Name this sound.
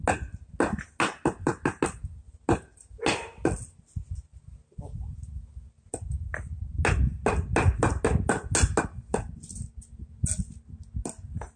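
pavers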